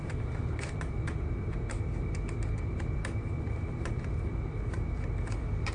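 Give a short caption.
Light, irregular clicks and taps of a small screwdriver and fingertips on a laptop's bottom cover while its screws are worked, over a steady background hum with a faint high whine.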